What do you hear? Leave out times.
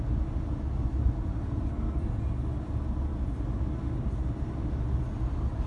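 Steady low drone of a car's engine and tyres at cruising speed, heard from inside the cabin.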